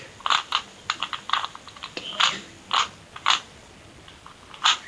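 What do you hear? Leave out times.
A 3x3 Rubik's cube being scrambled by hand: its plastic layers turning with a string of short, irregular clicks and clacks, some in quick clusters.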